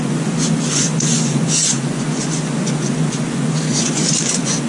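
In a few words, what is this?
manicure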